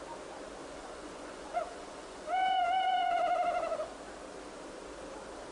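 Owl hooting: a short note about one and a half seconds in, then a long, rapidly wavering hoot lasting about a second and a half that falls slightly in pitch, over a faint steady hiss.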